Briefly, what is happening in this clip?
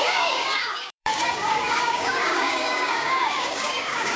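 A crowd of children's voices, many talking and calling out at once.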